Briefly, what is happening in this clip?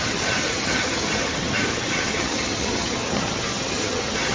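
Steady loud hiss of background noise, even throughout.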